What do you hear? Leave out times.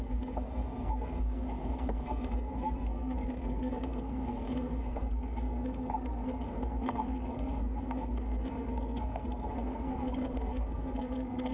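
Steady droning hum of a vehicle travelling along a wet road, with heavy wind rumble on the microphone.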